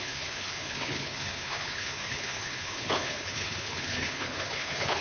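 Steady steam hiss and running noise heard in the cab of BR Standard Class 2 2-6-0 No. 78022, with a short sharp click about three seconds in and a few more just before the end.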